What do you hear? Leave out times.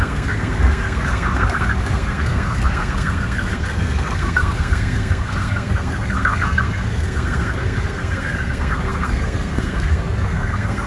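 Canada geese and their goslings calling: a near-constant stream of short, rapid calls over a low steady rumble.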